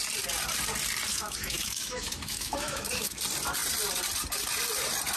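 Aluminium foil crinkling, with light metallic clinks and rattles from handling at the stove and oven.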